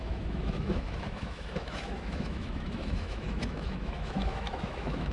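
Wind buffeting the microphone: a steady low rumble and rustle over faint harbour background noise, with a few light ticks.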